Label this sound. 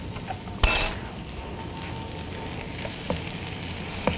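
frying pan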